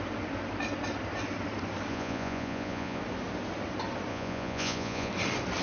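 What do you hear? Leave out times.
Steady low background hum.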